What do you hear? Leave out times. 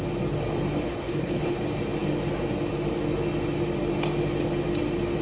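Woodworking planer running steadily with a constant hum, with a few faint clicks of the board being handled.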